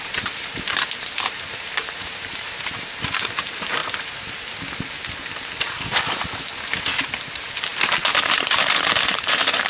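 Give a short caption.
Dried buffalo meat curry frying and sizzling in a pan, a steady hiss full of small crackles and spatters.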